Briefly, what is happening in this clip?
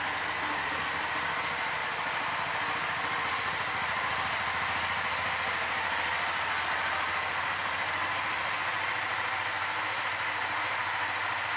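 Honda CBR300R's single-cylinder engine idling steadily, its level and pitch even throughout.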